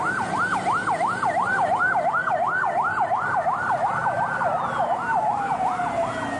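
Emergency vehicle siren in a fast yelp, sweeping up and down about three times a second. A second siren wails slowly down in pitch from about three and a half seconds in and starts rising again near the end, over a low traffic rumble.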